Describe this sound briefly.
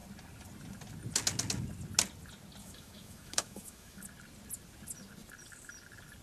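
Bamboo poles and slats clattering and knocking as they are handled and set in place, in bursts of quick rattling clicks, with a few single knocks later.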